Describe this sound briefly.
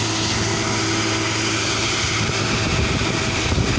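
Truck-mounted well-drilling rig running steadily.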